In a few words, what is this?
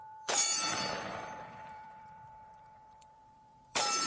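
revolver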